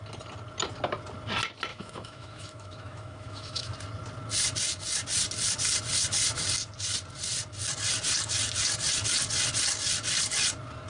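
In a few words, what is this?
file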